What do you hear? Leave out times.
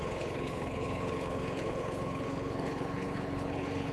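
Hyundai petrol lawn mower with a 5.2 hp overhead-valve engine running steadily while mowing tall grass.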